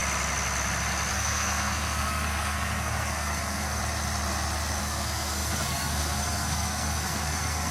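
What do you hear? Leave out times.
The engines of a John Deere 6620 combine and an International 666 tractor run steadily while the combine augers corn into a gravity wagon.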